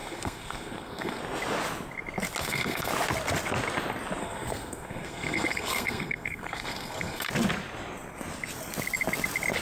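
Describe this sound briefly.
Rustling and scattered soft knocks and clicks as a heavy shaggy sheepskin coat and blankets are handled and put on, with footsteps on grass. A faint high tone comes and goes in the background.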